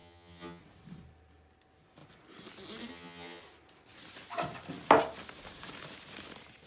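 Plastic packing bag rustling and styrofoam packing pieces being handled during unboxing, with one sharp knock about four and a half seconds in as a foam piece is set down on the wooden floor.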